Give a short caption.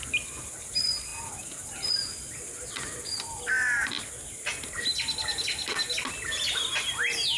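Birds chirping and calling, with a steady high insect hiss behind them.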